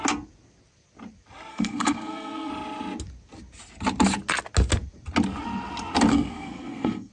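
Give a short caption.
Technics RS-TR373 cassette deck's right-hand deck mechanism: button clicks.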